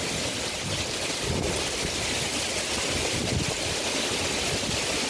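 Strong wind rushing through coconut palm fronds and trees, a steady hiss with gusts buffeting the microphone about one and a half and three and a half seconds in and again at the end.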